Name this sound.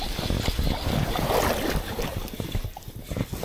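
wading water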